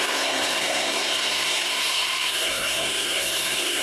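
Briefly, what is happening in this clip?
Cordless angle grinder with a cutoff wheel cutting through a steel truck frame rail, a loud steady high whine.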